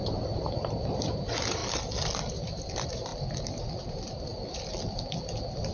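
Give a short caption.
Dry grass or leaves crackling and crunching close to the microphone as someone shifts on the ground.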